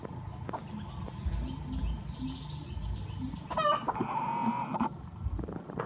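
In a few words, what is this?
chicken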